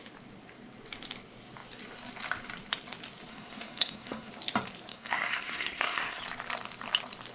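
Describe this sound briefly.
Vegetarian mock chicken drumsticks deep-frying in a pan of hot oil: a steady sizzle full of small crackles and pops.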